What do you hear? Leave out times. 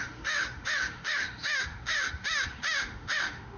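American crows cawing in alarm at a gray fox: bouts of short harsh caws repeated quickly, two short runs of about five early on.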